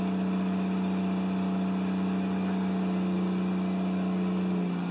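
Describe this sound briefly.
Pump boat (motorised outrigger bangka) engine running steadily under way, heard on board as a loud, even hum.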